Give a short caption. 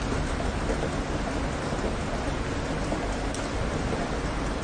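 Steady, fairly heavy rain falling on a surface, with occasional sharper drop ticks standing out.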